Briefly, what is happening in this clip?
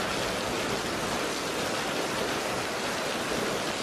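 Rain falling steadily on a wet paved street, an even hiss that holds at the same level throughout.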